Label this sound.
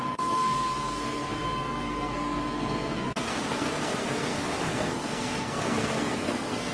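construction machinery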